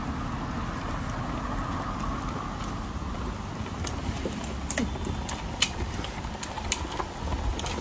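Wind rumbling on the microphone, with light irregular clicks from about three and a half seconds in as the hard plastic wheels of a toddler's four-wheeled walking bike roll over the joints of the paving. The sound cuts out for a moment near the end.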